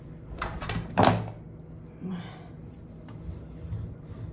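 Hands working on an opened overlock sewing machine's mechanism: a few short rustles and knocks, the loudest about a second in.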